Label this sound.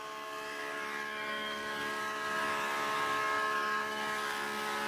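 planer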